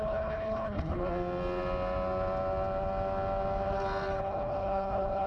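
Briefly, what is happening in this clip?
Yamaha FZ6 inline-four motorcycle engine under way, its pitch rising slowly as the bike accelerates.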